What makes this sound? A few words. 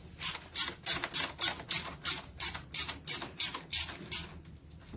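ratchet wrench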